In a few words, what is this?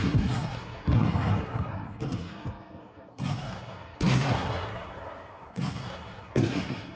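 gunfire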